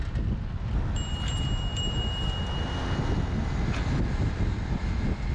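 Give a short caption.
Wind rushing over a helmet-mounted action camera's microphone while riding a bicycle fast through city traffic.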